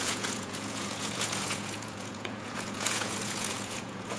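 Clear plastic wrapping crinkling faintly as hands handle and unwrap a small clock from it.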